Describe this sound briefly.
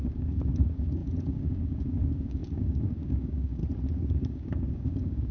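Wood fire burning in a brick fireplace: frequent sharp crackles and pops from the burning logs, irregularly spaced, over a steady low rumble.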